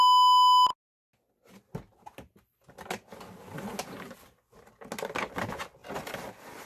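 A loud, steady test-tone beep played over TV colour bars, lasting under a second. Then cardboard and packaging rustle and crackle irregularly as a toy box is torn open and its contents handled.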